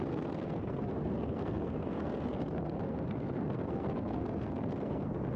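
Strong wind buffeting the microphone on the open deck of a ferry under way: loud, steady wind noise that covers everything else.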